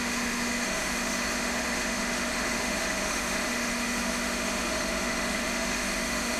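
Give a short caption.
A 16mm film projector running steadily: an even mechanical whir and rattle over a constant hum.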